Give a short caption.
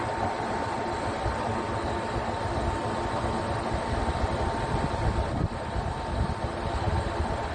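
Scania R truck's engine running to drive the hydraulics of its truck-mounted knuckle-boom loader crane as the boom moves, a steady whine over a low, uneven rumble.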